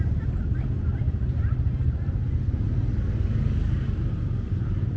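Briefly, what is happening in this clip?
Roadside market ambience: a steady low rumble of motorbike traffic, with faint voices chattering in the background.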